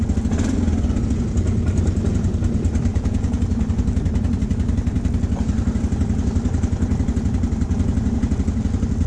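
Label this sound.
ATV engine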